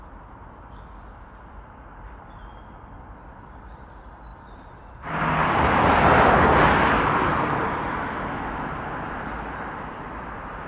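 Birds chirping over light outdoor background noise. About five seconds in, a car passes close by: its tyre and engine noise rises suddenly, peaks, and slowly fades.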